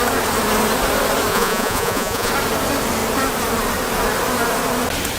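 Honeybees buzzing in a steady hum around the entrance of a wooden hive, with a few light clicks near the end.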